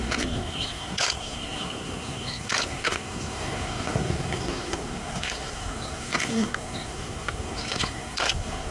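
Camera shutters firing in a series of sharp clicks at irregular intervals, some in quick pairs.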